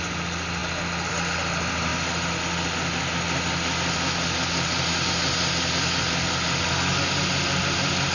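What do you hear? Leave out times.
John Deere combine's diesel engine running steadily.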